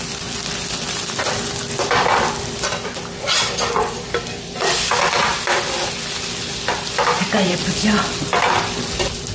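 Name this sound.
frying pancake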